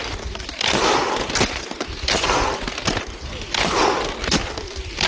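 Cross-country skis swishing over groomed snow in a steady striding rhythm, about one stroke every second and a half. Short sharp clicks fall between the swishes as the poles plant.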